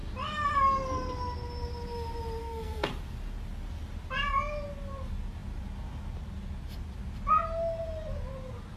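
Domestic cats meowing at each other: one long drawn-out meow that slowly falls in pitch, then two short meows about four and a half and seven and a half seconds in.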